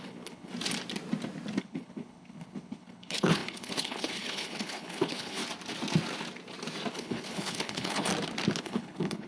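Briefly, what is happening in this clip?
Box packaging crinkling and rustling, with foam and wrapping handled as a car amplifier is pulled out of its box.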